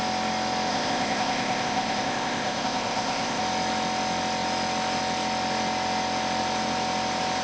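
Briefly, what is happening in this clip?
Electric air compressor running steadily, building pressure in its tank, which was low on air. It is loud and noisy.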